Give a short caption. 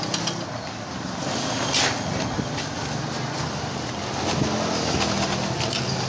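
A small engine running steadily.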